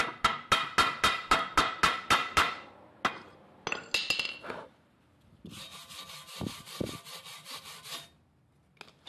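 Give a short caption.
Chipping hammer tapping rapidly on stick-weld beads on a steel bar, knocking off the slag.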